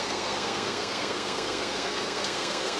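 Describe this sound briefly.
Case IH 7140 tractor's six-cylinder Cummins diesel engine running steadily at a constant low pitch.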